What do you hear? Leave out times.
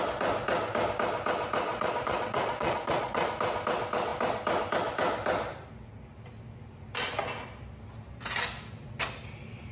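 Hand hammer striking the edge of an aluminum sheet panel over a wooden form, each blow ringing slightly. A few scattered knocks come first.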